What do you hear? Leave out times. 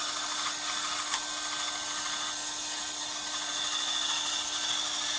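Bandsaw running with a steady motor hum while its blade rips lengthwise through a wooden board, a dense high hiss of cutting.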